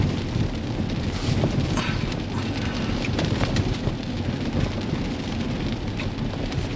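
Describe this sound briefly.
Rain pattering on a Tesla Model X's roof and windshield, heard inside the cabin over the low rumble of tyres on wet road.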